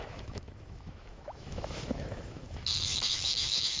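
Small fly reel's click-and-pawl ratchet buzzing for about a second and a half, starting about two and a half seconds in, while a hooked rainbow trout is played on the line.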